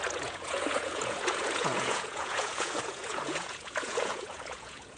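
Shallow water splashing and sloshing as a man wades through it and sweeps a woven bamboo basket through it to scoop up a fish, easing off near the end.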